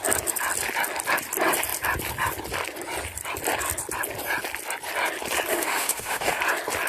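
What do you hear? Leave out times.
Labrador puppy breathing and panting in quick, irregular bursts while walking with a stick in its mouth, over the crunch of footsteps on gravel.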